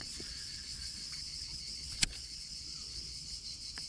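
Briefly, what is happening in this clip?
Steady high-pitched insect chorus, with a few short sharp clicks here and there.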